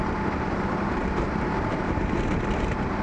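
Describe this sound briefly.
Steady wind rush and road noise from a Honda Africa Twin CRF1000 DCT at motorway speed, about 120 km/h, with the parallel-twin engine running evenly underneath and wind rushing over the microphone.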